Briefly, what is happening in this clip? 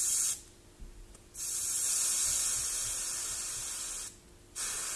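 Wet sponge hissing against the hot tip of a switched-off soldering iron as its water flashes to steam, cooling the iron. The hiss comes in three bursts.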